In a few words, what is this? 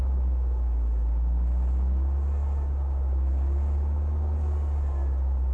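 car engine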